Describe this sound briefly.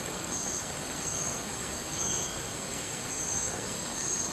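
Insect chorus.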